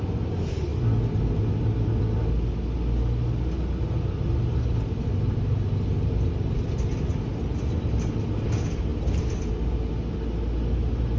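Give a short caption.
Gillig Advantage transit bus heard from inside the cabin.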